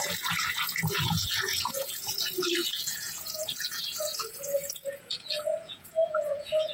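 Water poured from a steel vessel into a kadai of spiced turkey pieces, splashing faintly for the first few seconds. Later a faint wavering tone comes in and rises in pitch near the end.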